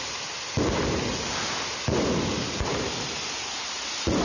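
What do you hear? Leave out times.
Fireworks display.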